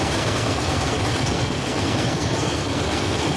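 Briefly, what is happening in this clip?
Loud rolling and rattling of a narrow-gauge railway carriage running over the track, heard from the open gangway between carriages.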